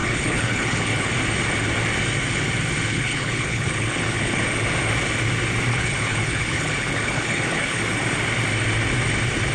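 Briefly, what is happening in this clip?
Helicopter in flight, heard from aboard: a steady drone of turbine and rotor with a strong low hum.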